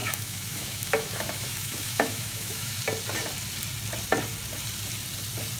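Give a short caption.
Sliced onions, shallots, curry leaves and crushed ginger and garlic sizzling in coconut oil in a non-stick pan while being sautéed toward browning, stirred with a wooden spatula that scrapes and taps against the pan at irregular intervals.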